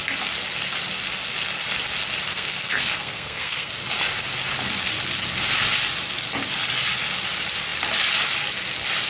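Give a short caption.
Boiled pork pieces and sliced green chillies sizzling in a frying pan while a spatula stirs them, scraping through the food in repeated strokes.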